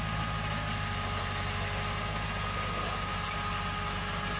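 Off-road Jeep rock crawler's engine idling steadily, a low even hum, as the vehicle eases back down off a steep rock slab.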